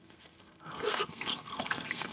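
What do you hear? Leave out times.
Close-miked cooked king crab meat being torn apart and picked from the shell by gloved fingers: a steady run of wet crackles and small clicks.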